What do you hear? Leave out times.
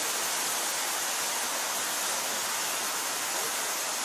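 Narrow-gauge steam locomotive letting off steam: a steady, unbroken hiss.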